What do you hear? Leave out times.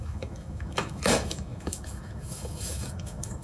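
A cardboard shipping box being cut open with a pocket knife and handled on a wooden plank floor.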